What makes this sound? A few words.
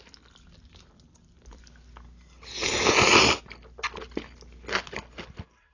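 slurping noodles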